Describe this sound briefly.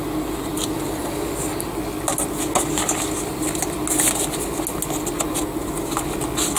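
Scissors snipping at a cardboard toy box.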